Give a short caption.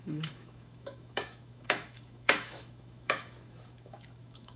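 A person eating close to the microphone.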